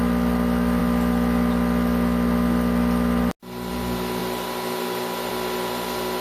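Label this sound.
aquarium pump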